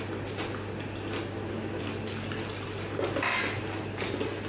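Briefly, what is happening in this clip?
Small candy-coated chocolates clicking and rattling in a plastic tube and in a hand.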